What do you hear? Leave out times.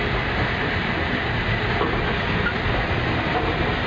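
Cab noise of an LMS Black Five 4-6-0 steam locomotive under way: a steady clatter and rumble of wheels on rails, with the footplate fittings rattling and steam hissing.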